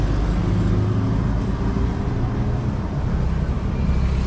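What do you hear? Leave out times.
Road traffic noise: a motor vehicle's engine running close by over a steady rush of street noise.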